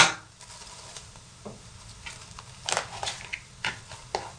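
Plastic cling film crinkling as it is stretched and pressed over the rim of a plastic bowl: a sharp crackle just after the start, then a few short, scattered crinkles.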